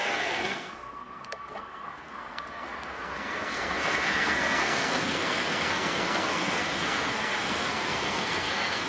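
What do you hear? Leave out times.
Passenger trains rolling through a station one after another, with wheel-on-rail rumble and clatter; the sound changes abruptly at each cut between trains. The first is a locomotive-hauled rake of coaches.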